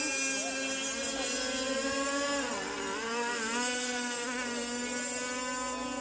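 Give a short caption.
High-pitched whine of electric brushless RC speedboat motors (WL915-type racing boats) running on the water.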